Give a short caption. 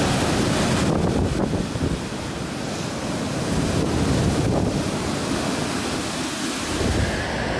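Storm waves surging and breaking against a seawall, a continuous heavy rush of surf with strong wind buffeting the microphone.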